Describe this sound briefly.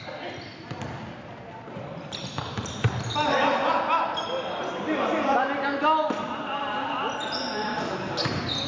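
Basketball bouncing on a wooden gym floor during play, with players' and onlookers' voices echoing in a large sports hall.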